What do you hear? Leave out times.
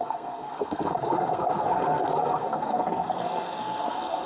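Scuba diver breathing through a regulator underwater: a short, high hiss on each inhale.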